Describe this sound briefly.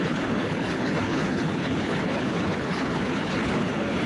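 Freight train of steel-coil flat wagons, tank wagons and sliding-wall wagons rolling past at steady speed: continuous wheel-on-rail noise with faint clicking of wheels over the rails.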